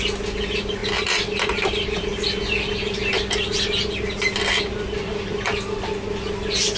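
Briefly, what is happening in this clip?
Irregular metallic clinks and knocks from hands handling a sewing machine motor and its fittings, over a steady electrical hum.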